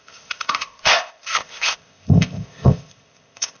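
Hand-held Stampin' Up! Snow Flurry craft punch snapping down through paper: light clicks, then one sharp loud snap about a second in, followed by brief scraping and two dull knocks as the punch is handled.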